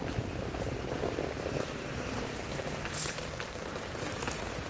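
Outdoor city ambience: a steady low rumble of distant traffic, with a few faint clicks.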